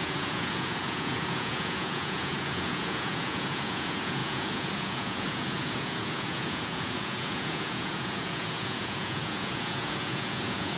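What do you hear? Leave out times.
Steady, even noise of a corn flakes processing line running: electric motors and air-conveying blowers, with a thin steady high whine.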